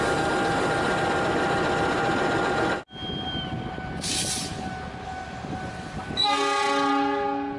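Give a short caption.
CC206 diesel-electric locomotive passing close by at low speed, its diesel engine running loudly and steadily.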